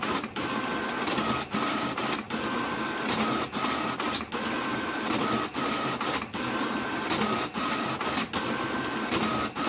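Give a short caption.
A paper printer running steadily through a print job, feeding and ejecting sheets.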